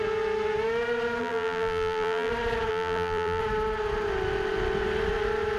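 Steady whine of a small radio-controlled aircraft's electric motors and propellers, recorded on board. The pitch rises and dips slightly with the throttle, over a low wind rumble.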